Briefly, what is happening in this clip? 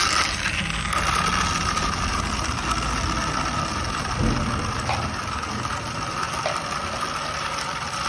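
Small electric motor and plastic gears of a battery-powered toy track car whirring steadily as it runs.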